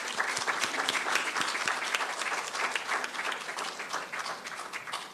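Audience applauding, a dense patter of many people's hand claps that dies away near the end.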